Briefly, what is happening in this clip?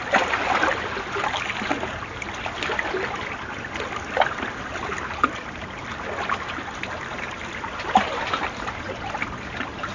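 Steady rush of moving water with small irregular splashes and a few louder splashes scattered through it.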